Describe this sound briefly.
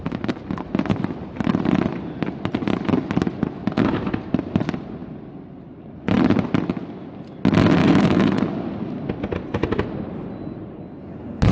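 Fireworks display: a rapid, near-continuous string of bangs and crackles.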